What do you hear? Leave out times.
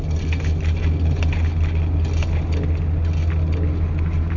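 Glass mirror tiles clinking and ticking under a person's feet as they step across them, scattered sharp clicks.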